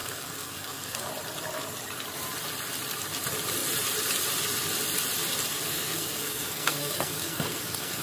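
Hot oil sizzling and bubbling steadily in a steel pot as ghevar batter is poured into it in a thin stream; the frying gets louder about three seconds in. Two light clicks near the end.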